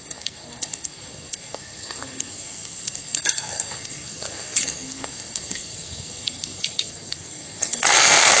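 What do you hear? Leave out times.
Hot oil in a kadai.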